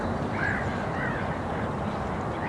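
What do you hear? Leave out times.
Outdoor park ambience: many short, high bird calls repeating throughout, a flock calling back and forth over a steady low rushing background.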